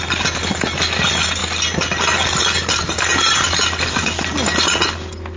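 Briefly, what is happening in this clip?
Metal harness chains and fittings on a draft horse's collar harness clinking and jingling.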